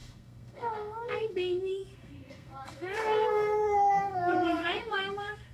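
A baby's high-pitched, wordless vocalizing: a short gliding call about a second in, then a longer, louder drawn-out call in the second half that wavers up and down in pitch.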